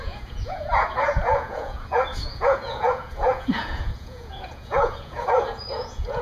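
A dog barking over and over, about two barks a second, with a couple of short pauses. A low thump comes near the end.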